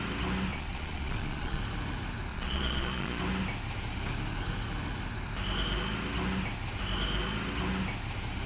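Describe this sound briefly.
Heavy construction machinery's diesel engine running steadily.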